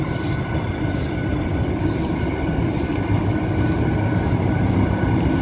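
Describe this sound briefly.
MÁV class V43 electric locomotive hauling passenger coaches into the station at low speed, growing steadily louder as it comes close.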